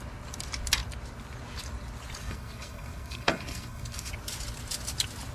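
Steady low rumble, with scattered light clicks and clinks of spoon and tongs against plates and a sauce bowl, one louder clink about three and a half seconds in.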